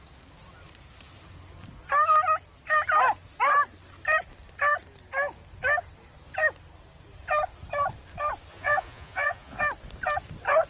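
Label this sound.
beagle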